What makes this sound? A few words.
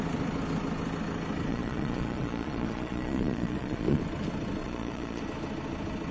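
diesel engine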